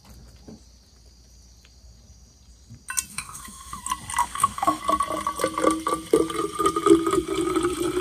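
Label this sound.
pouring liquid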